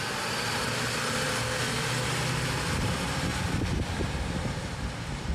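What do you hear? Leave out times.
A diesel truck engine idling steadily.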